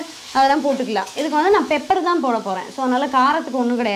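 Diced vegetables stir-frying over a very high flame in a stainless steel kadai, stirred and scraped with a steel slotted spatula, under a woman's talking voice.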